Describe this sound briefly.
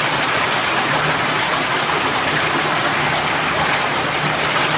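Steady rush of flowing water, an even hiss-like noise with no breaks and no animal calls.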